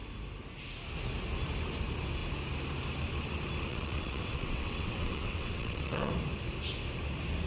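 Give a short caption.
Heavy diesel buses and trucks running.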